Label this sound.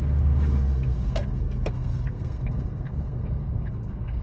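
car interior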